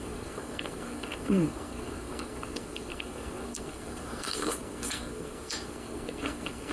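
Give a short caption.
Close-miked chewing and wet mouth smacks of a person eating chicken wings, with scattered sharp clicks now and then.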